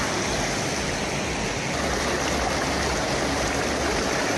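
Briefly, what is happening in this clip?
Steady rushing of stormwater runoff after a heavy downpour, gushing over the sand into the sea.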